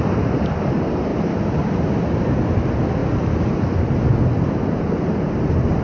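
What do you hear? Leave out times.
Whitewater rapids of the Ocoee River rushing steadily around a raft.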